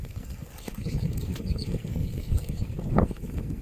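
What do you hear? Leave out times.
Wind rumbling unevenly on the phone's microphone over open water.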